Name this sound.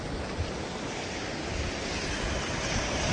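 ocean waves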